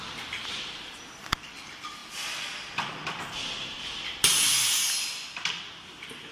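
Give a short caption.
Chamber vacuum sealer finishing a cycle.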